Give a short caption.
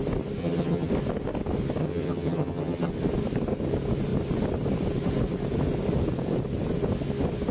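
Speedboat's engine running steadily at speed, a constant hum, with wind buffeting the microphone and water rushing past the hull.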